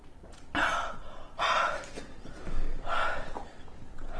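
Heavy breathing and sighs, about four hard breaths out through the mouth, from someone holding a chili-extract lollipop on the tongue: a reaction to the burn of the capsaicin.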